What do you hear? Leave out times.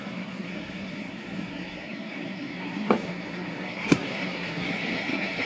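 Automatic car wash heard from inside the car: spinning brushes and water spray working over the car body.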